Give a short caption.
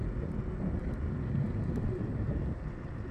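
Steady wind rumble on the microphone of a moving scooter as it rides along the street.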